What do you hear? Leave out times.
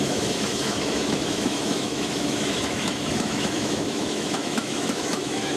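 Diesel-hauled heritage passenger train running along the line, heard from an open coach window: the coach wheels clattering over the rails, with a steady diesel engine drone from the locomotive ahead.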